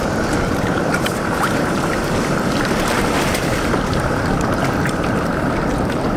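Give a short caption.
Steady wind and water noise around a fishing kayak, with scattered light clicks and ticks.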